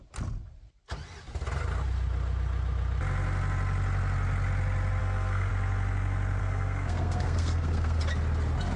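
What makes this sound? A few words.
excavator engine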